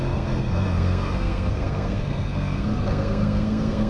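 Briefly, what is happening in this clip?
Yamaha R15M's single-cylinder engine heard from the saddle while riding, its note rising and falling over and over as the rider accelerates and eases off. A steady rush of wind and road noise runs underneath.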